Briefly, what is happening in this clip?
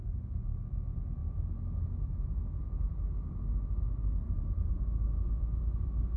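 Inside the cabin of a Renault Clio 4 with the 1.5 dCi 90 diesel and EDC gearbox under way: a steady low rumble of engine and tyre noise on the road.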